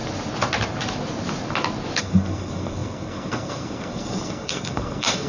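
A handful of sharp clicks at irregular intervals, the loudest near the end, typical of computer keys or a mouse being pressed to page through a projected document, over faint room hiss.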